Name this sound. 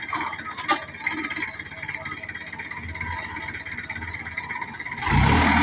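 jeep engine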